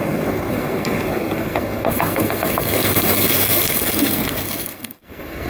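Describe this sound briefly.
A fast, rocky river rushing steadily over stones.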